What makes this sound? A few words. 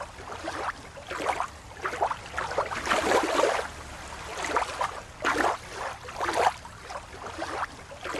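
water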